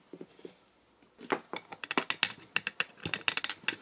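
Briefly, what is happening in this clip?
Parts of a vintage hand tyre pump being fitted back together by hand: a string of irregular clicks, taps and scrapes.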